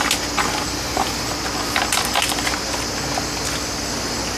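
A few light taps and clicks from handling a backpack sprayer and a pouch of powder, over a faint steady hum.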